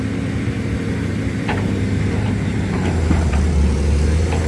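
Diesel engines of two hydraulic excavators, a Kobelco and a Cat, running steadily while they work together to lever the mired Cat machine out of the mud. About three seconds in, the engine sound gets deeper and louder for a second and a half as the machines take up load.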